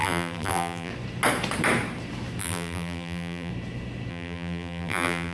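Table tennis ball clicking off the paddles and bouncing on the JOOLA table in a quick rally of about half a dozen hits. After a pause of about two seconds, a new serve and return come near the end. A steady low hum sits underneath.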